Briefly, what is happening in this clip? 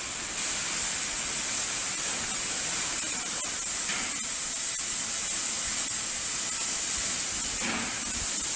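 Automatic car wash running: a steady hiss of spraying water.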